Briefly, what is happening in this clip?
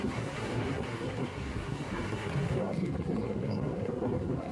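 Truck-mounted Auto Crane run from its pendant control: a steady mechanical running noise as the winch reels in.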